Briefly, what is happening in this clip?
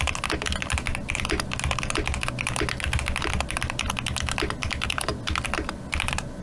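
Fast touch-typing on a mechanical keyboard fitted with GMK White on Black ABS double-shot keycaps.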